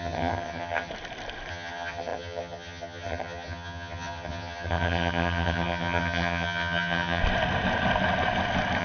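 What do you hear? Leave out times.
Underwater sound of sea water picked up by a camera held below the surface.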